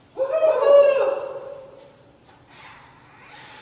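A person's high-pitched whoop, starting about a third of a second in and fading over about a second and a half. Near the end comes a soft hiss from an automatic hand sanitizer dispenser.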